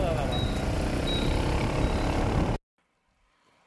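Wind rushing over a camera microphone moving with cyclists on the road, with a short high beep repeating about every 0.7 s. About three seconds in the sound cuts off suddenly to near silence.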